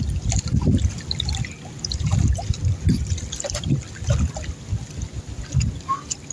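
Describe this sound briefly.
Breeze buffeting the microphone in uneven low gusts, with a few faint small ticks.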